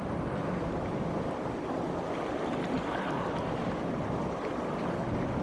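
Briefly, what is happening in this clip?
Steady, loud rush of water from a waterfall and its fast-flowing current.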